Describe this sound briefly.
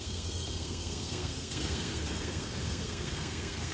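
Hitachi diesel-electric locomotive engine running with a steady low drone and a hiss of noise above it.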